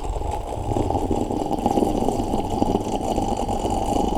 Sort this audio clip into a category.
Sound effects > Objects / House appliances